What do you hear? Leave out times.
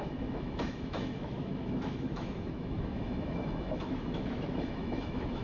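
Wheels of the 11071 Kamayani Express passenger coaches rolling over the track and clattering across points as the train changes tracks, irregular clusters of sharp clicks and knocks over a steady rumble.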